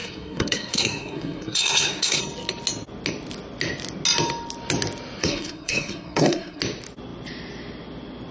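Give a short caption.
Kitchen utensils knocking and clinking on dishes: scattered sharp knocks.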